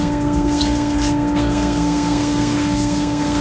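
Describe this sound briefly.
Tormach 1100MX coolant pump running with a steady hum while coolant splashes from a hose onto chips in the chip tray. The pump is a small motor, which the owner thinks is an eighth horsepower. Its flow is too weak to wash down big clumps of chips.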